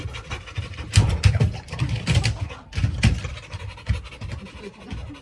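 A dog panting in irregular breaths, with scratching and small rattles of a wire mesh fence as a golden retriever puppy paws at it.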